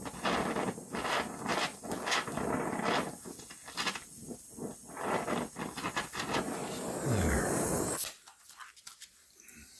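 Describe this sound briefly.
Gas welding torch flame hissing and crackling with many sharp pops as it fuses a seam in a steel car body panel.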